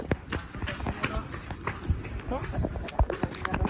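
Footsteps on brick paving and the irregular knocking and rattling of a shoulder-pole bakso cart, with its glass bottles and metal pot, as it is carried and set down. The sharpest knock comes about three seconds in, and faint voices sound underneath.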